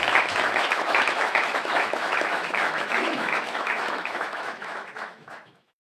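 Audience applauding steadily, thinning out and then cut off sharply near the end.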